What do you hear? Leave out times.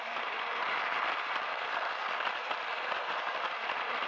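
Plarail toy shinkansen running on plastic track, heard from a camera riding on it: its small battery motor and gears whirring and the wheels rattling on the plastic rails as a steady, dense crackle.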